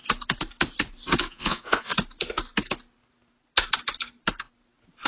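Typing on a computer keyboard: a quick run of keystrokes for about three seconds, then two shorter runs after brief pauses, over a faint steady hum.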